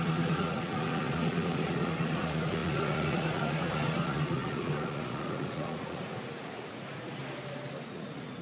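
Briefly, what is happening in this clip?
A boat engine is run up under throttle.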